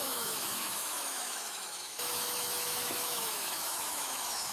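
Electric drill running, boring through a wooden saw handle. It dips briefly about two seconds in, then runs again, with its tone sagging in pitch near the end.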